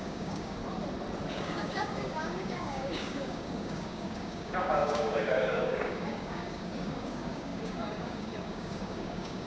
Schönhauser Allee, Berlin, Deutschland - Schönhauser Allee S-Bahn Station
For my multi-channel work "Ringspiel", a sound piece about the Ringbahn in Berlin in 2012, I recorded all Ringbahn stations with a Soundfield Mic. What you hear is the station Schönhauser Allee at noon in June 2012.
20 June 2012